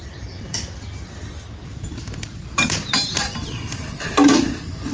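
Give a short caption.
Glass jars clinking and knocking as they are set down.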